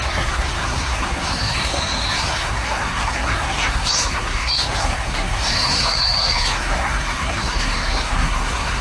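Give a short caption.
Shallow stream trickling steadily over a stony bed, with a low steady rumble of road traffic carried along the channel.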